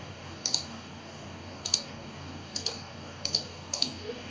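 Computer mouse button clicks: about seven sharp single clicks, roughly one a second, over a faint steady low hum.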